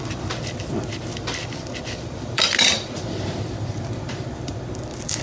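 A metal kitchen knife clatters on a stainless-steel surface in a short cluster of sharp clicks about two and a half seconds in, amid light handling clicks, with a single short click again near the end.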